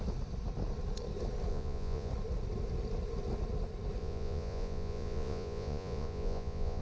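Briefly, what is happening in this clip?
Wind buffeting a GoPro's microphone on a bicycle moving at race speed, a loud, steady rumble with a hum running under it and a few sharp clicks.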